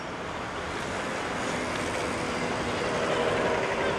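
Steady road-traffic noise that grows slowly louder, with a faint engine-like hum coming in near the end.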